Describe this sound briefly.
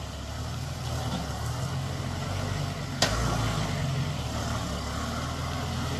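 Nissan Patrol 4WD ute's engine running at low revs as it crawls over rough, rutted ground, growing gradually louder as it nears. A few short knocks and clunks sound over it.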